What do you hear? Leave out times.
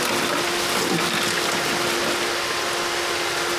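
An electric cooling fan running steadily with a constant hum, while ice cubes clatter and rattle as a bag of ice is emptied into a water-filled aluminium ice box.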